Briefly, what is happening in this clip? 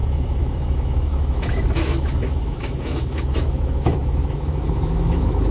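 Diesel engine of a 2007 Freightliner Columbia semi truck idling steadily, heard from inside the cab.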